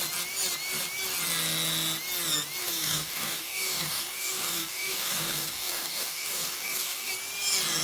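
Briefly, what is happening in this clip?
Wood lathe running with a turning tool cutting the spinning wood: a steady motor hum that repeatedly dips in pitch as the cut bites, over a constant rasping hiss from the cutting.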